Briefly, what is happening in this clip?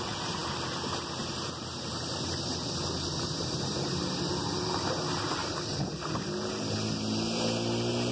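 Outboard motor of a canoe running at speed, with water rushing along the hull.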